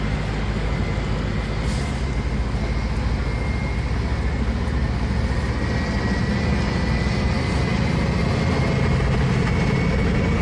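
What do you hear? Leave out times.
Scania truck's diesel engine running steadily under a heavy load of about 55 tonnes, heard inside the cab together with tyre and road noise.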